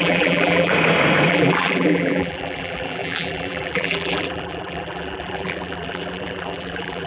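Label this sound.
lathe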